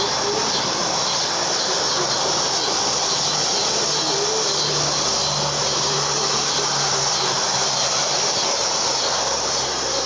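Evening outdoor city ambience: a steady, faintly pulsing high-pitched insect chirring over a low hum of distant traffic.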